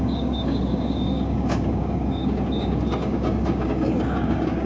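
Heavy diesel engine of a tracked excavator running steadily beside an off-road buggy stuck in mud, a dense low rumble with no revving. A high whistle sounds for about a second near the start, then twice briefly.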